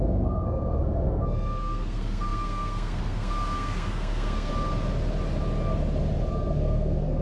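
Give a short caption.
Fire engine's back-up alarm beeping in a steady, even rhythm as the rig reverses, over the low rumble of its diesel engine running.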